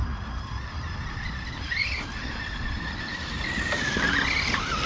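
Arrma Kraton 4S V2 RC truck's brushless electric motor whining as the truck runs at speed. The pitch rises briefly about two seconds in, holds steady, then dips and steps down near the end as the throttle changes, over a low rumble.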